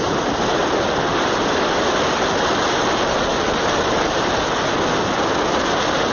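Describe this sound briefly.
Steady rush of wind and road noise on a moving motorcycle, even and unbroken.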